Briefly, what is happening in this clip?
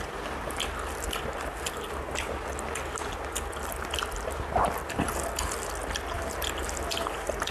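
A person eating rice mixed with curry by hand: chewing with short, irregular wet mouth clicks, and fingers squishing and mixing rice on a steel plate.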